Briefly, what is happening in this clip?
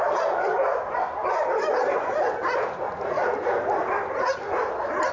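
Dogs barking rapidly and without pause.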